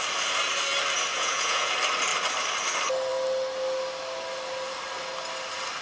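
Heavy iron gate being winched open on the TV soundtrack, a loud dense grinding and clanking of chains and gears. About three seconds in it gives way to a quieter hiss with a single steady held tone.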